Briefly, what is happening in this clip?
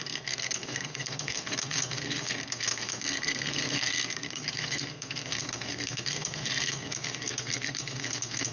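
Homemade mini SCARA plotter arm running its stepper motors as it writes in pen, a steady whine with many quick clicks and ticks from the mechanism.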